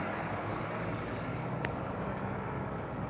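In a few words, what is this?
truck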